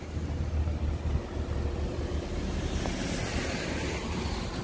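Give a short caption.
Outdoor ambience in light rain: a steady low rumble of wind on the microphone.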